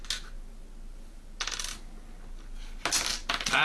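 Game coins and pieces clinking and rattling in a plastic component organizer as a hand picks through them, in a few short separate bursts. A brief voice sound near the end is the loudest thing.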